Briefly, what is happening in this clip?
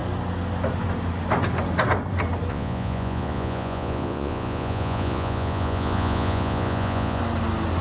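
Hitachi Zaxis 670 excavator's diesel engine running steadily under hydraulic load, its tone shifting as the boom and bucket work.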